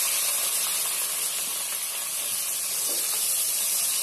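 Sliced onions sizzling in hot oil in a non-stick pot, a loud, steady hiss right after they hit the oil, with a spatula stirring them near the end.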